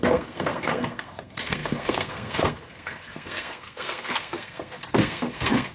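Plastic packaging rustling and crinkling as it is pulled from a cardboard shipping box, with scattered knocks and bumps of the box being handled on a wooden desk.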